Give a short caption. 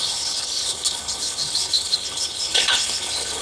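Steady high-pitched chirping of insects in the background.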